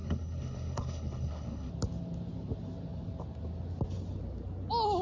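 A soccer ball being kicked: two sharp thuds about three seconds apart, with a weaker knock between them, over a steady low hum. Near the end there is a brief wavering high call.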